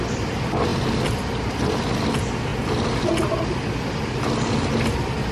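2000 Evinrude 225 FICHT outboard failing to crank when the key is turned, because its battery is too weak: no engine turning over, only a steady low hum and a few faint clicks.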